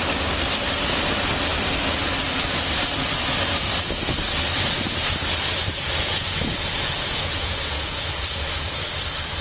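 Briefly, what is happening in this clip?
Freight train of covered hopper wagons rolling past.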